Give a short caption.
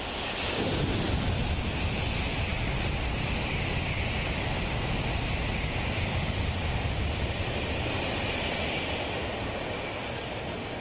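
Shinkansen bullet train passing through the station at speed.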